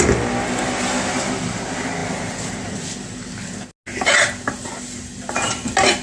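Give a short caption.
Metal ladle stirring and scraping dry-roasting gram flour (besan) for zunka in a metal pan, with the ladle clinking against the pan.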